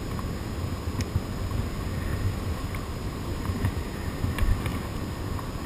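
Muffled low rumble of wind and handling noise on a head-mounted GoPro camera, with two short knocks, one about three quarters of the way through and one at the end.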